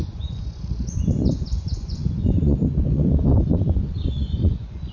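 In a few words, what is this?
waterfall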